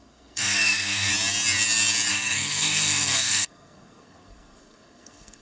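A high-speed rotary tool with a cutting disc runs for about three seconds. It starts and stops abruptly, and its whine wavers in pitch.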